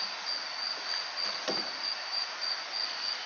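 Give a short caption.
Electric drill run in short trigger bursts.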